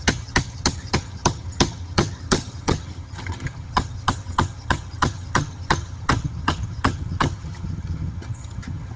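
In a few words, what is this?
hammer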